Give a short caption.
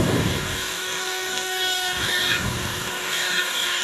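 Handheld rotary tool with a thin cut-off disc running at speed, cutting through a small flattened metal terminal.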